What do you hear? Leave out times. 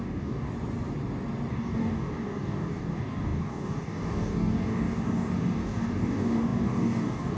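Large hydraulic mining shovel's diesel engine and hydraulics running steadily under load as it digs rock and swings to load a haul truck.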